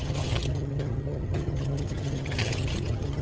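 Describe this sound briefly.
Paper hamburger wrapper crinkling and rustling in the hands as it is peeled open, over a steady low rumble.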